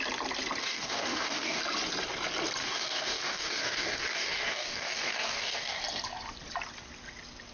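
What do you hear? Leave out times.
Rust remover soak poured from a plastic jug into a clear plastic jar holding a rusty wrench.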